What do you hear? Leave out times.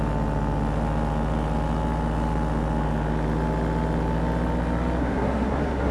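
Paramotor's Top 80 two-stroke engine and propeller running steadily in flight.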